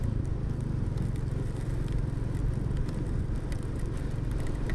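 Royal Enfield Classic 350's single-cylinder engine running steadily under way, mixed with an even rush of wind and road noise.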